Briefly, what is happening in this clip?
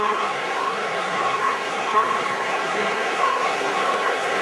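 Lionel F3 Canadian Pacific model diesel locomotive set running on O-gauge track with a freight train, a steady mechanical running sound with a held high tone, growing louder as the train draws near.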